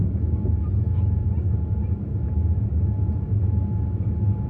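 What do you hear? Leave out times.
Boeing 787-8 cabin noise during the climb-out just after takeoff, heard from a window seat over the wing: a steady deep rumble from the GEnx engines and the airflow, with a faint high whine held at one pitch.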